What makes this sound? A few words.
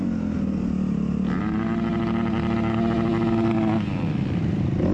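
dirt bike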